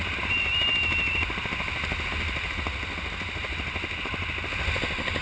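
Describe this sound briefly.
Wind rushing over the microphone of a skydiver's camera under an open parachute canopy.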